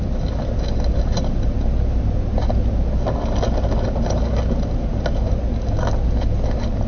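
Small plastic zip bags of square diamond painting drills being handled, the drills rattling and the plastic crinkling in scattered light clicks over a steady low hum.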